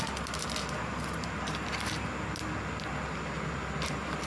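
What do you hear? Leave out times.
Scattered small clicks, taps and crackles of hands handling things, over a steady low hum of room noise.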